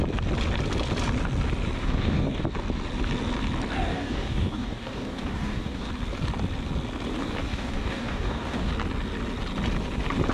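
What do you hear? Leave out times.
Wind rushing over the microphone of a Motobecane HAL Boost Eagle mountain bike ridden at speed, with the tyres rolling over rock and gravel and scattered clicks and rattles from the bike.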